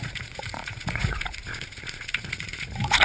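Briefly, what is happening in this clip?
Underwater sound through a camera housing while a freediver swims through kelp.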